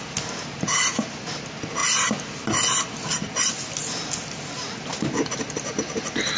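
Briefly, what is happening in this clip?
Scratcher tool scraping the latex coating off a scratch-off lottery ticket.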